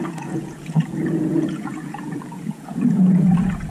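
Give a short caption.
Underwater noise of water rushing and sloshing around a camera on a freediver finning up toward the surface.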